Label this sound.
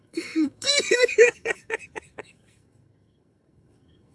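singing voice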